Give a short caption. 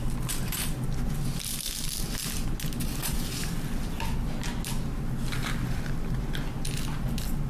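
Faceted gemstone beads clicking and clattering against each other as they are moved about.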